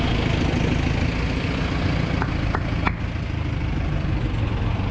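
Steady low rumble of an idling engine, with three short sharp clicks close together about halfway through.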